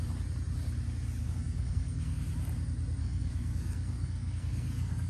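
An engine running steadily, a low rumble with a fine rapid pulse that holds unchanged.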